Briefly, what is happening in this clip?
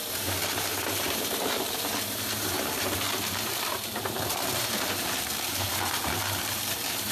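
Upright bagless vacuum cleaner running over carpet with a steady motor whine, its brushroll picking up scattered dry crumbs and lint with dense crunching and crackling as the debris rattles up into the machine.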